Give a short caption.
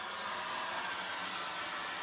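Handheld electric Ozito paint spray gun running while spraying, a steady blowing whir from its motor.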